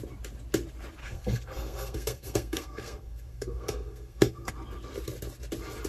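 Shaving brush working lather over the face: faint, irregular scratchy strokes of wet bristles against skin, with one louder stroke a little before four and a half seconds in.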